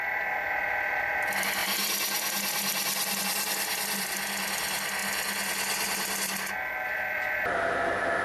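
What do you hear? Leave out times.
A steel turning tool cutting and scraping the face of a figured maple bowl blank spinning on a wood lathe, over the lathe's steady low hum. The sound changes abruptly several times between short takes.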